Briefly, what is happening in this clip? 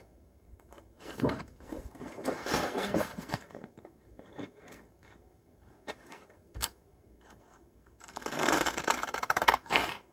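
Scissors cutting through a brown kraft file folder in a series of short snips.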